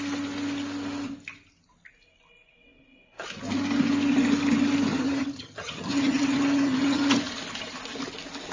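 Water rushing out of a hand-held toilet fill valve into a tank, with a steady low hum running alongside it. The flow stops about a second in, comes back suddenly some two seconds later, breaks off once more briefly, and eases to a lighter trickle near the end.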